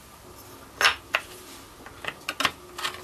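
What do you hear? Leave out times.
Hand sawing through a small wooden bar.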